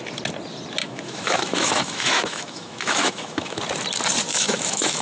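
Irregular clicks, scuffs and crunches of handling a clamp meter's test leads and the camera while stepping across asphalt roof shingles, with the sharpest click about two seconds in.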